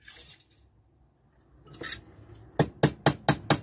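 Small hammer tapping a panel pin through a strip of tin-can metal into a wooden frame. About six quick, even taps, some five a second, start near three seconds in, after a light clink of tin being handled.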